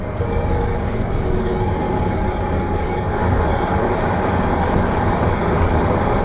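Steady engine and road noise heard from inside a moving vehicle through a dashcam microphone, with a faint steady hum over it.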